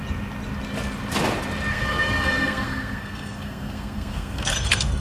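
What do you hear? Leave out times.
Riding a bicycle: a steady low rumble of wind and tyre noise.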